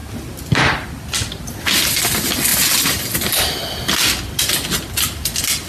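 Clay tiles and tools handled on a work board: a sharp click about half a second in, a stretch of scraping and rustling, then a run of light clicks and taps as the small clay pieces are moved and set down.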